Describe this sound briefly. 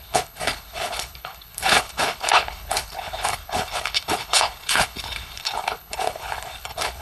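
Scissors snipping through the edge of a paper envelope, with the paper crinkling as it is handled: irregular snips and rustles.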